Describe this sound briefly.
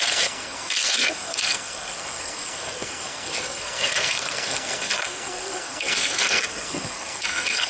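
Intermittent handling noises.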